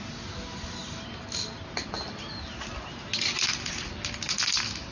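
Aerosol spray paint can hissing in short bursts as paint is sprayed onto a cotton hoodie, the strongest bursts in the second half.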